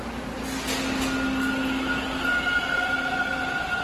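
TTC T1 subway train pulling into the station on the far track, a steady rumbling hum with whines coming in as it slows, the higher one about a second in and another near the end.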